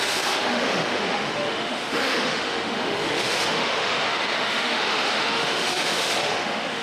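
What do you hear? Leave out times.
Car assembly plant floor ambience.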